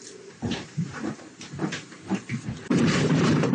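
A wooden bar stool being pulled over and knocked onto its side on the floor, with irregular scuffling and knocks and short vocal sounds from the man handling it; a louder, denser clatter comes about two and a half seconds in.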